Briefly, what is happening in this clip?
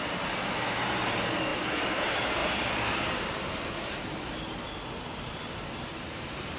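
Twin-engine jet airliner climbing out after takeoff.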